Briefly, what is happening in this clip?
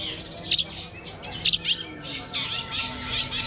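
Caged long-tailed shrike (cendet) singing.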